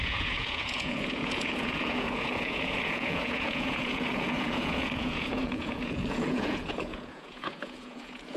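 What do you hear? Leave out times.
Mountain bike on a singletrack trail: wind rumbling on the microphone along with tyre and trail noise.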